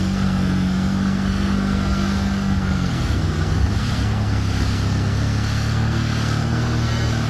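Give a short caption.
Speedboat engine running at speed while towing, over the rushing noise of its churning wake.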